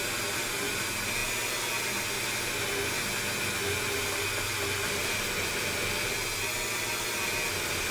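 Handheld rotary tool running steadily at low speed with a felt polishing wheel, buffing the edge of a small clear plastic windshield: a constant whine over a hiss.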